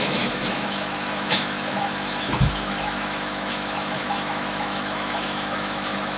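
Aquarium filter running: a steady rush and trickle of water over a low hum. There is a short click about one and a half seconds in and a low thump a second later.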